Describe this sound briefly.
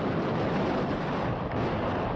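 A Boeing 777-200ER's jet engines running as the airliner rolls along the runway after landing, mixed with storm wind buffeting the microphone.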